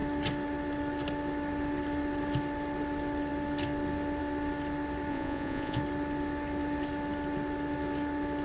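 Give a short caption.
LG WD-14370FD front-loading washing machine washing, with laundry tumbling in the drum.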